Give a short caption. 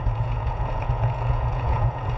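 Steady low rumble of wind and road vibration on a handlebar-mounted GoPro Hero 4 as a bicycle rolls along a concrete sidewalk, with scattered short clicks and knocks from the bike going over the pavement.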